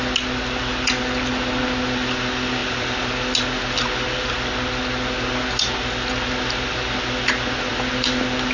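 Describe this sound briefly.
Close-miked chewing of crispy lemon pepper fried chicken.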